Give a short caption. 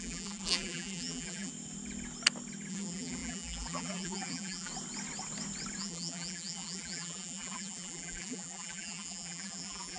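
Steady drone of insects in riverside forest, broken by a few sharp clicks and taps.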